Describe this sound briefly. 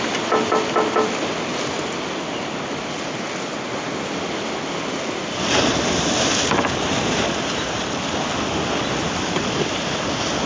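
Caspian Sea waves washing ashore, a steady rush of surf with wind.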